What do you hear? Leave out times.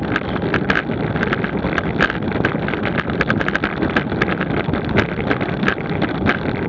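Wind rushing over the microphone of a bicycle-mounted camera while riding at about 20 mph, mixed with road noise. Many small irregular clicks and rattles run through it.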